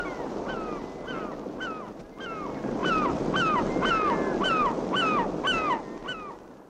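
A dog yelping over and over, about two short high cries a second, each dropping and then hooking back up in pitch. The yelps grow louder in the middle, then fade and stop shortly before the end.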